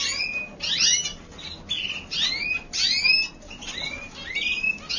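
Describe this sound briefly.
A room of caged European goldfinches and canaries twittering: many quick, high chirps from several birds overlap almost without pause.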